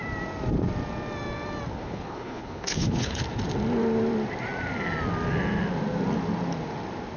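Cats meowing: one long meow falling in pitch at the start, then more meowing in the middle. A low thump about half a second in and a short burst of clicking rattles around three seconds.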